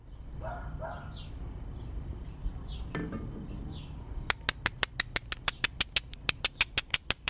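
A hammerstone taps rapidly against the edge of a flint biface: sharp stone-on-stone clicks at an even pace of about six a second, starting a little past halfway. Earlier, a bird gives a few short falling calls.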